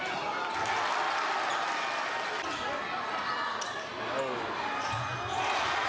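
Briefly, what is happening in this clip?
Live basketball game sound in a gym: a basketball dribbling on the hardwood court, over steady crowd chatter and voices in the hall.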